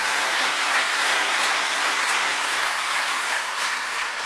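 Audience applauding in a hall, dying down near the end.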